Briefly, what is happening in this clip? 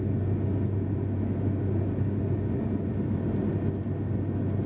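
Steady cabin drone of a Sukhoi Superjet 100's twin PowerJet SaM146 turbofans at climb power, heard inside the cabin, with a low hum over the rush of airflow.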